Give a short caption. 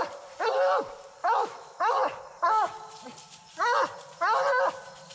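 Blood-trailing hound baying a wounded buck.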